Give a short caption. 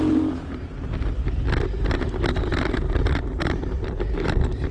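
Road traffic.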